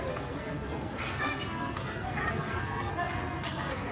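Indistinct chatter of adults and children, several voices overlapping over a low background rumble.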